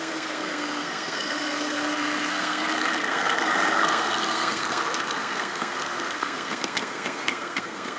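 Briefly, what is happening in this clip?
Model train running on the layout track: a small electric motor whirring with wheels rattling and clicking over the rails.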